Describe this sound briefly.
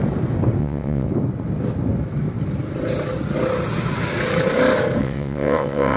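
Wind rushing over the microphone of a moving vehicle, with its engine running underneath.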